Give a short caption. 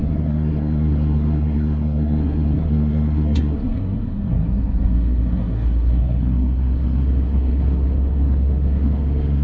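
Triaxle dump truck's diesel engine running steadily as the truck drives, heard from inside the cab.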